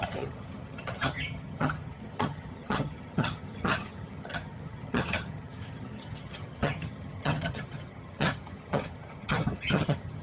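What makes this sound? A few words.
cookware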